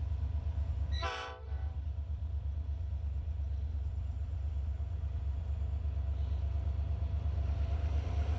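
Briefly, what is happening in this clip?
Several diesel freight locomotives, led by an SSR CLF-class unit, running past close by.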